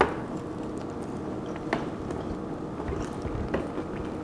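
A person eating close to the microphone: a sharp bite about a quarter second in, then chewing with a few fainter clicks and crackles.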